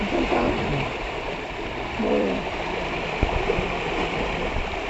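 Steady churning and splashing of water as a crowd of farmed fish thrash at the surface of a pond, with faint voices behind it.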